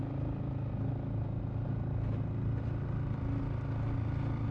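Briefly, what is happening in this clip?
Yamaha 2.5 hp four-stroke single-cylinder outboard motor running steadily in forward gear, pushing a small rowboat along, with the wash of water behind it.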